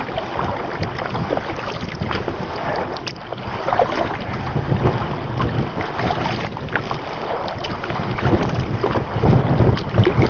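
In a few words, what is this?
kayak paddling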